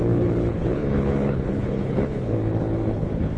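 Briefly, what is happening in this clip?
Motorcycle engine heard from the rider's seat, pulling away and accelerating up through the gears.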